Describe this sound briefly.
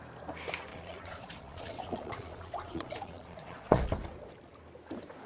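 Muffled underwater sound picked up by a camera held beneath the sea surface.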